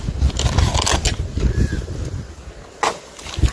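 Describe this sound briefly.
Tapping knife cutting and scraping at the fibrous crown of a palmyra palm.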